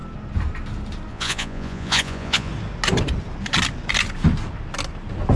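Stones clinking and scraping against each other and the wall as they are set into a stone gable: an irregular run of sharp clicks and scrapes, with a duller knock near the end.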